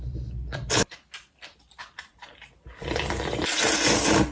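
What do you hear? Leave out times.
Close-up eating sounds of Korean beef bone soup.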